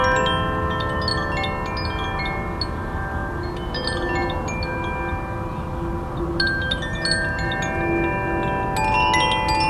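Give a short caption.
Koshi chimes being swung, the clapper striking the tuned rods in irregular clusters, so that many bright, ringing tones overlap and die away.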